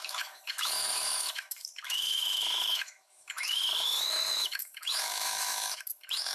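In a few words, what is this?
sewing machine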